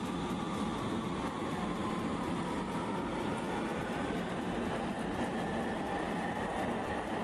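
Orange Line electric metro train moving along the underground station platform behind the glass screen doors: a loud, steady running noise with a faint steady whine.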